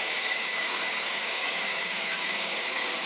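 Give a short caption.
Large sawmill band saw running and ripping long, thin wooden planks: a loud, steady high-pitched hiss with a faint hum beneath.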